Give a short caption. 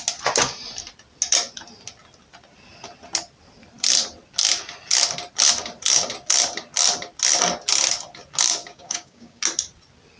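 Ratcheting spanner clicking as M6 P-clip nuts are tightened: a few scattered clicks.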